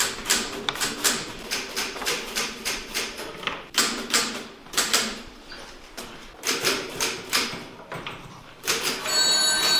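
A run of sharp, irregular tapping and clicking. Then, about eight and a half seconds in, an old wall-mounted telephone's bell rings steadily for about two and a half seconds and stops abruptly: an incoming call.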